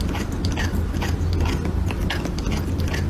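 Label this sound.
cat eating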